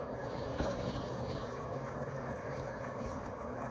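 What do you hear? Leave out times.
A small engine running steadily, with shovels scraping through wet concrete.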